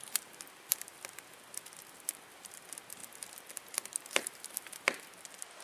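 Wood campfire crackling: irregular sharp pops and snaps from burning logs over a faint hiss, with a few louder snaps scattered through.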